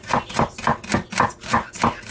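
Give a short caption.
A broad-bladed kitchen knife slicing fresh celery stalks on a wooden cutting board.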